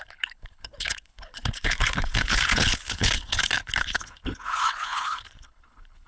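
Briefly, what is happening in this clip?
Underwater camera on a fishing line being jerked and knocked about by a hooked pike: bursts of rattling, scraping water noise with sharp knocks.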